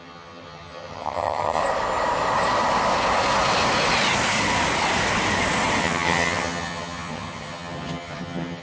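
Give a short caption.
CrossCountry Voyager diesel-electric multiple unit passing at speed without stopping.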